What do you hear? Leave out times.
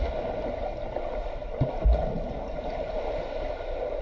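Pool water heard underwater: muffled bubbling and churning from swimmers in uniform entering and moving through the water, over a steady hum. Scattered dull thumps come through.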